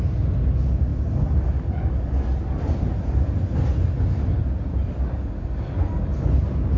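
Passenger train running along the track, heard from inside the carriage: a steady low rumble with a few faint knocks from the wheels.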